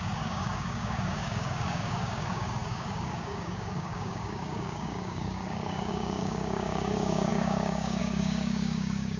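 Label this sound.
vehicle engine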